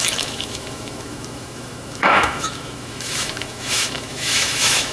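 Soft squishing and rustling of a hand mixing water into corn masa flour in a glass bowl, with one sharp knock of glassware about two seconds in.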